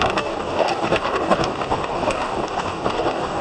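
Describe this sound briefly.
Vehicle driving on a wet, muddy dirt road in rain, heard from inside the cab: a steady hiss of tyres and rain with many sharp ticks of drops and spray striking the body and windscreen.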